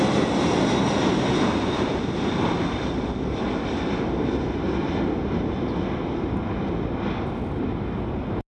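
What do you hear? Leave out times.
A Boeing 747-400 freighter's four jet engines at takeoff power as it lifts off and climbs away: a loud, steady roar with a slowly falling whine.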